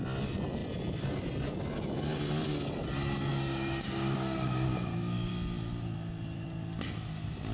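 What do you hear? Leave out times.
Dirt bike engine riding along a paved street, revving up and down again and again as the rider works the throttle.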